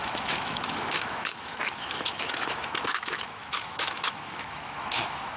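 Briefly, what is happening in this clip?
Kick scooter rolling over asphalt, a steady rough wheel noise, with several sharp clacks and knocks as the deck and wheels strike the pavement.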